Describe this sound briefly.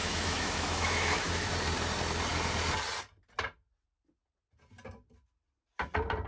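Evolution R150 cordless reciprocating saw running at full speed, its blade sawing through the nails that hold a pallet board to the stringer.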